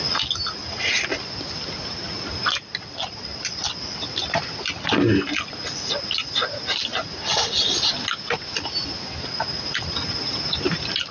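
Close-miked mukbang eating sounds: two people chewing and smacking their lips while their fingers mash rice and chicken curry, making irregular short wet clicks. The loudest smack comes about five seconds in, over a thin steady high whine.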